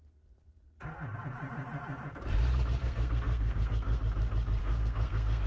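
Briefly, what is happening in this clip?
LB7 Duramax 6.6-litre V8 turbodiesel in a 2001 GMC Sierra 2500HD, cold-started at about minus ten degrees.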